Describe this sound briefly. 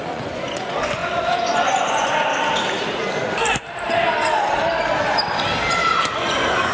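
Indoor futsal play: the ball being kicked and players' shoes squeaking on the wooden court, with players' shouts and crowd voices echoing in the hall.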